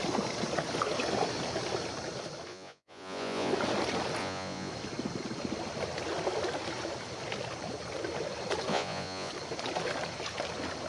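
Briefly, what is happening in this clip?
Steady splashing and trickling of moving water.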